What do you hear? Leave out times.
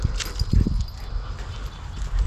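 Footsteps on the forest floor: a few soft, irregular thuds with small crackles of dry leaves and twigs underfoot.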